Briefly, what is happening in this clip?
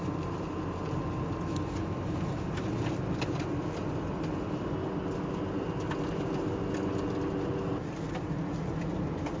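Car engine and tyre noise heard from inside a moving car.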